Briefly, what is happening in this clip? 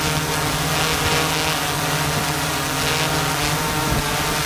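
Multirotor drone's electric motors and propellers whirring steadily close to the onboard camera, the pitch sliding up and down a couple of times as the motors change speed.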